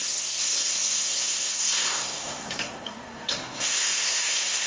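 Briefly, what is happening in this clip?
Bodor T6A fiber laser tube cutter cutting square carbon-steel tube: a steady, loud hiss of assist gas jetting from the cutting head.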